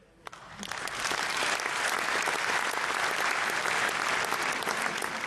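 Concert audience applauding a rock band, the clapping swelling over the first couple of seconds and easing off near the end.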